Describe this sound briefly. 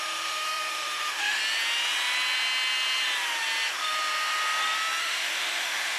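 Car engine heard from inside the cabin while driving at speed. Its whine rises and falls in pitch several times as the car speeds up and shifts, over a steady rush of wind and road noise.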